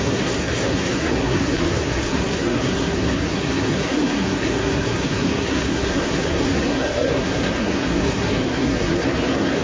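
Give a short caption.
A mixed freight train's cars rolling past: a steady, loud rumble of steel wheels on the rails, with the rattle of autoracks, boxcars and covered hoppers going by.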